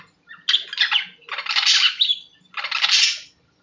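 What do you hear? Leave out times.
Pet budgerigars chattering, a busy run of short chirps and squawks with brief pauses in between.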